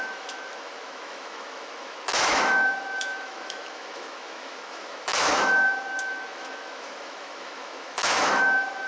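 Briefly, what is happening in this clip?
FN Five-seven pistol firing 5.7×28mm rounds in an indoor range booth.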